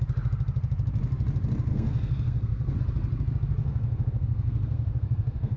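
Quad ATV engine running at a steady idle, a fast, even low chugging.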